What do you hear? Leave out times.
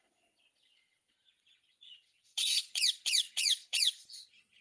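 Rose-ringed parakeets (Indian ringnecks) screeching.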